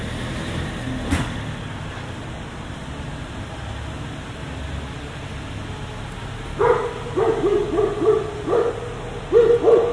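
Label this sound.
dog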